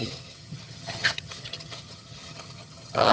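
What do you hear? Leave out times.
Soft rustling and handling of a cloth and a doll close to the microphone.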